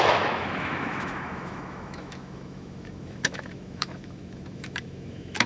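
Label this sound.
shotgun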